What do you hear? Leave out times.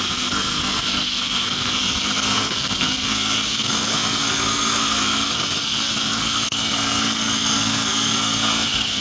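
ATV engine running steadily as the quad is ridden, its hum holding an even pitch under a constant rushing noise of wind and the ride.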